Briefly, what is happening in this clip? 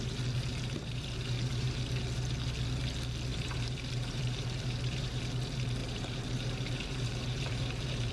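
Battered squid rings deep-frying in hot oil in a wok: a steady, even sizzle of bubbling oil, with a steady low hum underneath.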